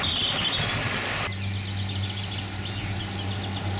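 A shallow rocky stream rushing over stones, with a short bird chirp, for about the first second and a half. Then it cuts off suddenly, leaving quieter birdsong of quick repeated chirps over a steady low hum.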